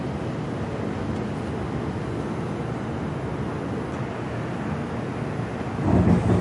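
Steady low rumble inside a subway car as the train pulls out of a station, with a louder rumbling surge about six seconds in.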